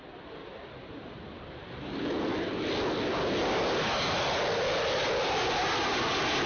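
Jet noise from an F-35 Lightning II's single F135 engine at takeoff power as the fighter lifts off and climbs out. It grows suddenly much louder about one and a half seconds in and then stays loud and steady.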